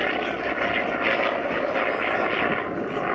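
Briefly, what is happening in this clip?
Vought F4U Corsair's Pratt & Whitney R-2800 radial engine and propeller running steadily at power as the fighter flies past.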